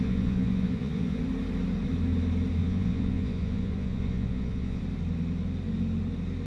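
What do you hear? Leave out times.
Car engine running in a workshop with a steady low rumble that swells and drops a few times.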